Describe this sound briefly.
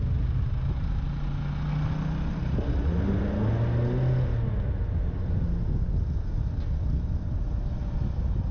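Car driving in city traffic: steady road and engine noise.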